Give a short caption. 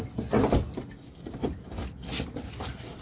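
Metal fuel-tank lock ring and fuel pump module being handled and worked into place by gloved hands: irregular light knocks, clinks and rubbing.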